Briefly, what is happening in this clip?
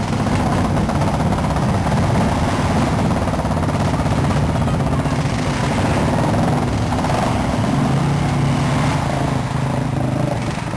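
Several ATV engines running loudly and revving up and down as the quads drive through deep muddy water.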